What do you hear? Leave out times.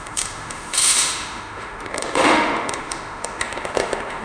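Thin clear plastic lid of a takeaway food bowl clicking and crackling as it is handled and pried off, in a string of short sharp snaps.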